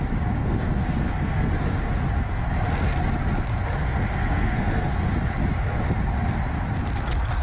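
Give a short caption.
Wind rushing over a handlebar-mounted action camera's microphone, with road bike tyre noise on asphalt at speed, easing slightly as the bike slows.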